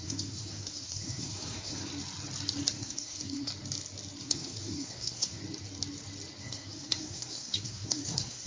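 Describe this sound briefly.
Potato cutlets sizzling as they shallow-fry in hot oil: a steady hiss with frequent crackles and pops.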